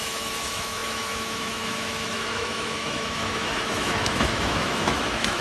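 Foam compression and roll packing machine running, rolling a compressed foam mattress in plastic film: a steady hiss over a low machine hum, with a few faint clicks.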